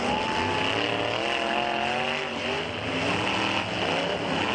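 Engines of several demolition derby cars revving on a dirt arena, their pitch rising and falling over and over.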